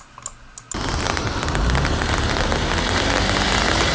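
Heavy rain hitting an umbrella overhead, starting suddenly about a second in after a few faint clicks, with a deep rumble underneath.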